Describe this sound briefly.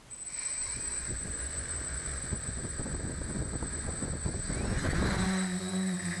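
Small quadcopter's electric motors.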